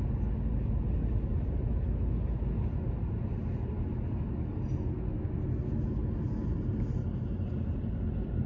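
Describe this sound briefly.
Steady road and engine noise of a car cruising at highway speed, heard from inside the cabin as a low rumble.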